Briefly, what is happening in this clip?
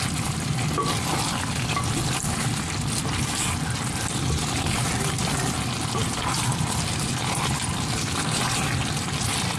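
Adobo sauce bubbling and sizzling around chicken feet in a pot, with many small pops, as it simmers down and thickens.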